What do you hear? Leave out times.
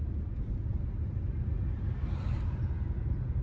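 A moving car's steady low rumble of tyres and engine on a town street, with other vehicles swishing past several times.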